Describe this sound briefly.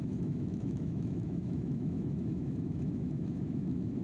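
Jet airliner's engines at takeoff thrust, heard from inside the cabin during the takeoff roll and climb-out: a loud, steady, deep roar.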